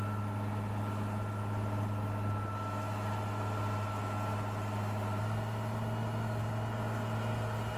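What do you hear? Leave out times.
Komatsu GD505A motor grader's diesel engine running steadily while it grades gravel, a constant low drone.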